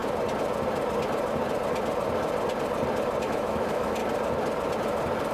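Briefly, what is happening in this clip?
Class 33 (BRCW Type 3) diesel-electric locomotive standing with its Sulzer eight-cylinder diesel engine idling steadily.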